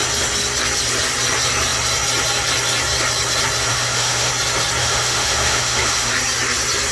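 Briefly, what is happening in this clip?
Portable cylinder boring bar running steadily while boring out a cylinder of a cast-iron 327 small-block Chevy engine block, a steady hum with a thin high whine.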